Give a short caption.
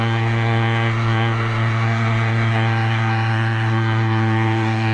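Model airplane's motor and propeller running at a steady pitch, heard very close and loud from a camera mounted on the plane itself.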